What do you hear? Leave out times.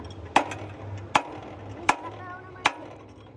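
Sledgehammer striking a steel truck chassis frame at its heated rivets.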